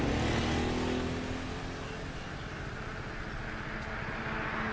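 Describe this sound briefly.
Road traffic passing.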